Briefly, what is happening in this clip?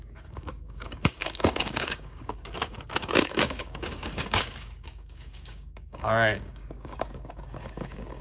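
Plastic shrink-wrap being torn and peeled off a cardboard trading-card box, crinkling and crackling in irregular bursts.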